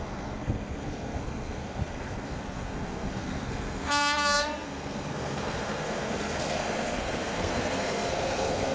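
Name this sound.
diesel locomotive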